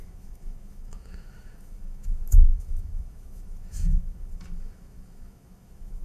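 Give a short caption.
Paracord being tightened and pulled through a woven knot with a pointed metal knotter's tool: scattered clicks of the metal tool, cord rubbing, a few short squeaks, and low bumps from handling.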